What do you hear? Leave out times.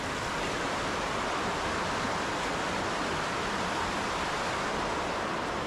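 Steady, even rush of flowing creek water.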